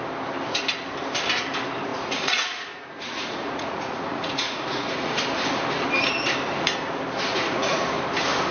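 Galvanized steel sow stall gates and lock fittings clanking and rattling irregularly as sows move in the stalls, over steady barn background noise. A short high squeak comes about two-thirds of the way through.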